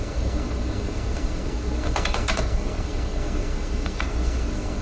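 Computer keyboard being typed on: a quick run of four or five keystrokes about two seconds in and two more near the end, over a steady low hum.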